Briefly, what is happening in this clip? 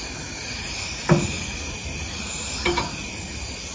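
Aerosol spray paint can hissing as paint is sprayed onto a barrel barbecue grill, with a few sharp clicks in between.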